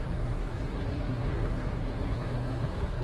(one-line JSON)
{"title": "Taichung Station, Taiwan - In the station hall", "date": "2016-09-06 16:09:00", "description": "In the station hall", "latitude": "24.14", "longitude": "120.69", "altitude": "81", "timezone": "Asia/Taipei"}